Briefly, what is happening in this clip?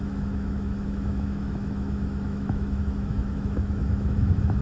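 Gusty thunderstorm outflow wind rumbling against the microphone, with scattered small ticks.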